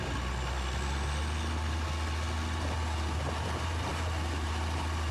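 A motorboat's engine running steadily at speed with a constant low drone, over the rush of churning water and wind.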